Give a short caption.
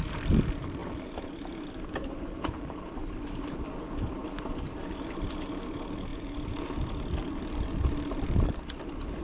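Bicycle riding along a dirt trail.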